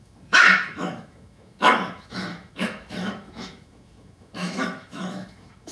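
Husky puppy barking in a string of short barks, about ten in all with brief pauses, the loudest about half a second in.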